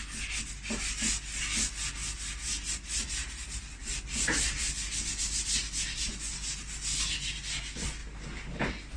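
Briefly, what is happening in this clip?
A pastel and charcoal stick scratching and rubbing across a stretched canvas in quick, repeated strokes.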